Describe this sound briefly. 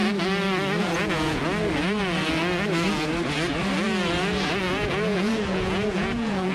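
125cc racing dirt bike engines revving hard, the pitch rising and falling over and over as the throttle is worked.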